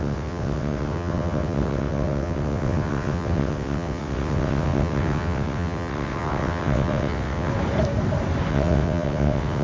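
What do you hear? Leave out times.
Outdoor field recording.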